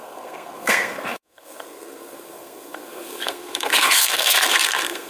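Rustling and crinkling handling noise with scattered clicks, starting about three seconds in and lasting about two seconds, after a brief soft rustle about a second in.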